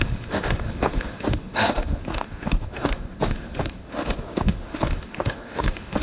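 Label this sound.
footsteps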